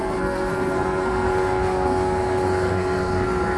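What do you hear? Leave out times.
JR 115-series electric motor car (KuMoHa 115-320) running along the line, heard from inside the car.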